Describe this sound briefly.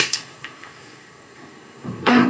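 Duct tape being pulled off its roll: a few short ticks.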